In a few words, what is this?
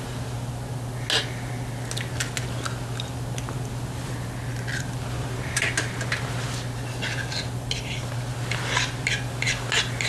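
bowl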